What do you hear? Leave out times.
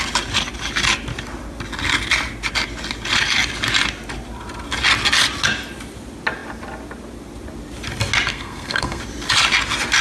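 Small plastic Lego pieces being handled and pressed together on a baseplate: irregular rubbing, scraping and light clicking of plastic on plastic.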